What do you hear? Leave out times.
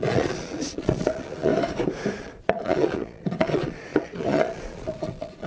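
Marking gauge scratching along the edge of a board in a series of short, uneven strokes, its cutter scoring a light thickness line into the wood.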